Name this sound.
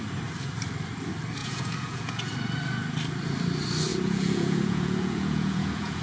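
vehicle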